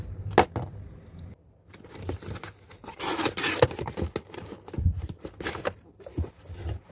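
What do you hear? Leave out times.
Hands opening a cardboard box and handling its packaging.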